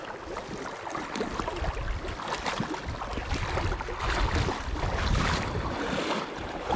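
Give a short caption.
Flowing river water splashing around someone wading through the shallows, with wind rumbling on the microphone.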